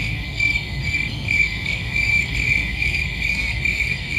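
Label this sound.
cricket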